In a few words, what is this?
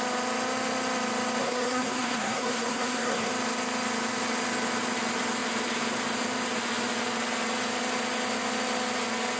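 drone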